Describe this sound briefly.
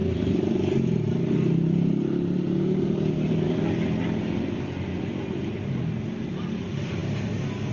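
A motor scooter's engine running loud and close.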